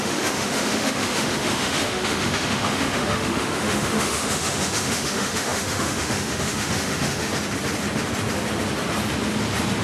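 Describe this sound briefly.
A freight train of steel covered grain hopper cars rolling steadily past: steel wheels running on the rails make a continuous loud rush laced with many quick clicks.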